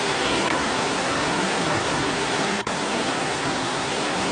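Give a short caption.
Mountain stream cascading over rocks and small waterfalls: a steady rush of water.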